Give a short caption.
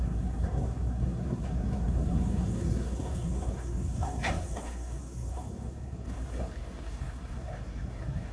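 Diesel engine of a Caterpillar 313D tracked excavator running under load as the machine drives up onto a truck's tilted steel flatbed.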